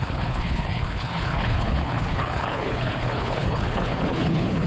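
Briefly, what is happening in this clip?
Heavy rain falling on a wet street, a steady hiss with a low rumble underneath.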